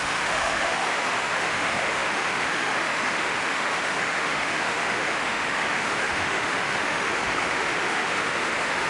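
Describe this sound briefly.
Steady, even hiss like rain or static.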